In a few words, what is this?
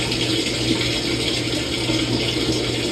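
washing machine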